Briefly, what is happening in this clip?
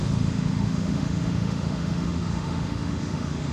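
A steady low motor hum, slowly fading.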